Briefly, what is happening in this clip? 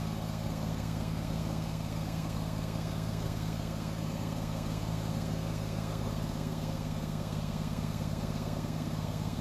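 Antique circular sawmill's engine running steadily at a constant pace, with no cut under way.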